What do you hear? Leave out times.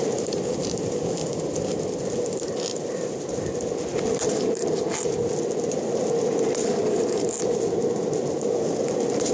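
Longboard wheels rolling over an asphalt path: a steady rolling noise with scattered sharp clicks and ticks.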